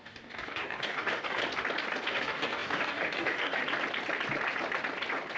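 Applause, many hands clapping, swelling about half a second in and then holding steady.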